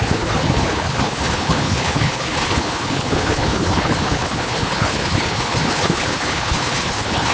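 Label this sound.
rainstorm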